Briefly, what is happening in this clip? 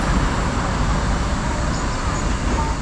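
Steady road traffic noise, an even rumble without distinct events.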